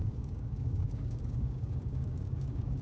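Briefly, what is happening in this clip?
Steady low rumble of a car driving on a wet highway, heard from inside the cabin: tyre and road noise with the engine beneath, and faint scattered ticks of rain on the car.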